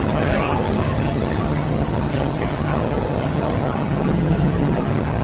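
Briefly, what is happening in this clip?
City street ambience: passers-by talking and road traffic.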